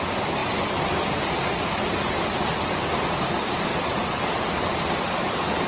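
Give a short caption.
Small waterfall cascading over rock ledges: a steady rush of falling water.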